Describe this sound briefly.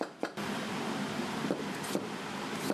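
Kitchen knife chopping on a cutting board.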